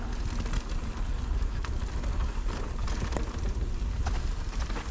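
Wind buffeting the microphone while riding a mountain bike down a dirt trail, over steady tyre noise on dirt. Scattered short clicks and rattles come from the bike over rough ground.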